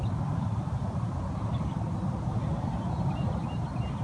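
Outdoor ambience: a low, steady rumble with a run of short, faint bird calls about three seconds in.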